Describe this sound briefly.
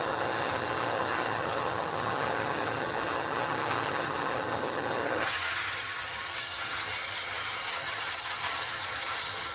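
Small benchtop bandsaw running, its blade cutting through a white sheet fed by hand, with a steady motor hum under the sawing noise. The sound shifts abruptly several times as the cut changes.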